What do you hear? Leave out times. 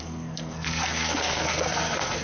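A standard poodle splashing as it plunges from the shallows into the river and starts to swim.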